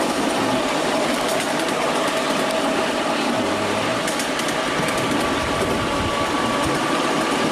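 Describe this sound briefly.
Miniature locomotive running along the track with a steady rattle.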